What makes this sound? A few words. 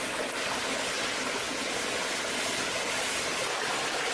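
water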